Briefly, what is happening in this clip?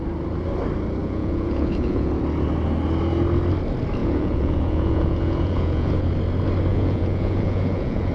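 A vehicle on the move.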